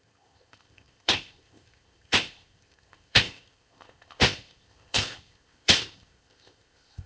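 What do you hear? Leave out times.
A tool striking bamboo while a bamboo garden fence is put up.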